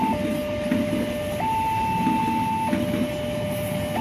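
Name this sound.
crossing alarm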